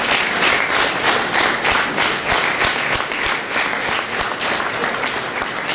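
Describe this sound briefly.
Audience applauding.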